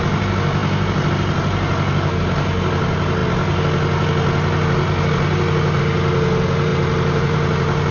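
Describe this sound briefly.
Farm tractor engine running at a steady low speed as the tractor drives across a field.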